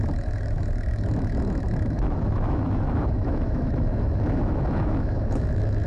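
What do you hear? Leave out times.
Wind rumbling on a handlebar-mounted camera's microphone as the bicycle rides along.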